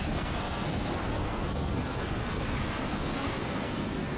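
Wind buffeting the microphone: a loud, steady rushing noise, heaviest and most gusty in the low end.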